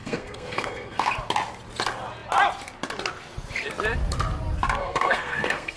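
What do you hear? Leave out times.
Pickleball rally: paddles strike a plastic ball in a quick, irregular run of sharp pops. Men's voices call out during the exchange.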